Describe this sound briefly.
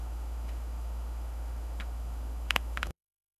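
A steady low rumble of room or background noise.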